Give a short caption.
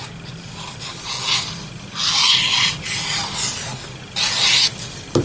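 Cardstock rubbing and scraping as a black card panel is glued and handled.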